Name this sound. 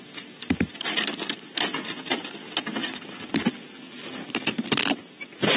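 barn owl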